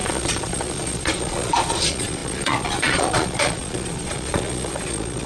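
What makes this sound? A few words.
stirring pan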